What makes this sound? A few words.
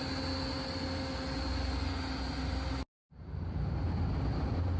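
car engine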